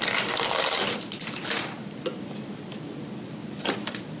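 Cardboard advent-calendar door being pried and torn open, a scratchy rustle for about the first second. Then a handful of light clicks and clinks of small plastic LEGO pieces in their bag.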